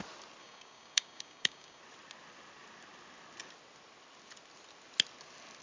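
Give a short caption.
Dry twig kindling being lit for a wood fire.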